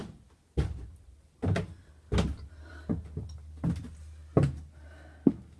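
A run of sharp knocks and thuds, roughly one every half to one second, with a low steady hum underneath.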